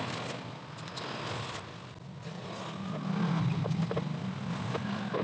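A vehicle engine running with a steady low hum that grows louder around three and a half seconds in. Several short knocks and scrapes come from a plastic motorcycle body panel being handled on a table.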